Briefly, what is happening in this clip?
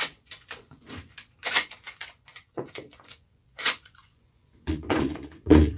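Lever-action rifles being handled at a shooting bench: a string of sharp metallic clicks and clacks.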